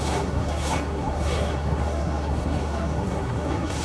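Spiced ghee tempering (tadka) poured from a small pan into simmering dal makhani in a kadhai, in a few short wet pours over the first two seconds, with a silicone spatula scraping the last of it out of the pan near the end.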